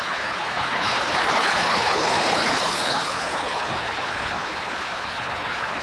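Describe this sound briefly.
Boeing 737-500 on final approach with gear down.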